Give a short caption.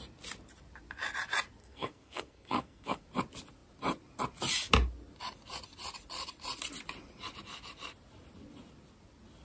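Pencil sketching on textured sketchbook paper.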